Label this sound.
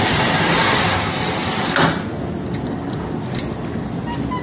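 cat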